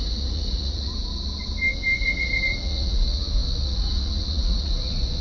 Zhonggua Rd., Puli Township - Bird calls
Early morning, Bird calls